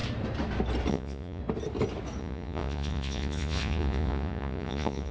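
Metal hand tools clicking and clanking against a race engine's exhaust header pipes, in scattered knocks, over a steady low hum.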